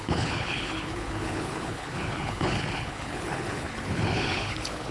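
A quiet pause in amplified Quran recitation: a steady low electrical hum from the sound system, with a few soft breath sounds and small clicks picked up by the microphone.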